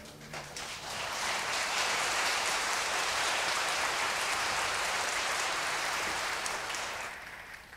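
Audience applauding as the orchestra's last chord rings away; the clapping starts about a second in, holds steady, and fades out near the end.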